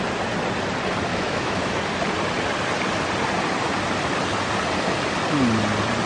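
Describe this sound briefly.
Mountain stream and waterfall rushing over rocks, a steady, even rush of water.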